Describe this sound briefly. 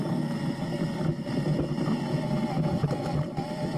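Radio-controlled excavator running: a steady motor whine that wavers in pitch as the machine drives and swings, over a rough rumble.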